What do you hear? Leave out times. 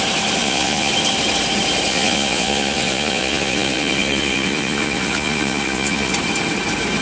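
Road cold-milling machine at work on asphalt: its diesel engine and cutting drum make a loud, unbroken mechanical din with steady whining tones running through it.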